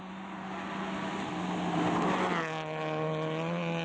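Rally car at high revs coming past on a loose gravel road, with engine and gravel noise building to a peak about halfway through. Its engine note then drops sharply as it passes and holds steady as it pulls away.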